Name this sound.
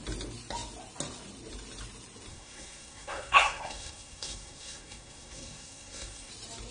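dog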